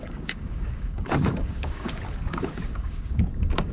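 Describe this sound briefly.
Small waves slapping and lapping against a fishing kayak's hull, with irregular taps and knocks over a steady low rumble.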